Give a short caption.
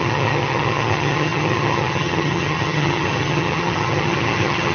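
Blender running steadily, blending cooked pumpkin and okra with water into a smooth purée.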